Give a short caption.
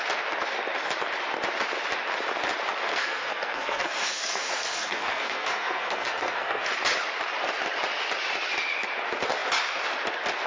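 Fireworks and firecrackers going off all over a town: a continuous crackling din with many sharp bangs and pops overlapping on top.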